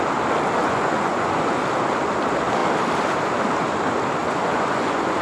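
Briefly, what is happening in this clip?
Steady rush of a shallow river's rapids flowing over rocks.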